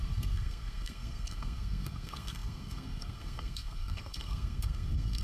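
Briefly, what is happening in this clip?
Close-up eating sounds: crispy fried pork belly and rice being chewed, with sharp crackly clicks.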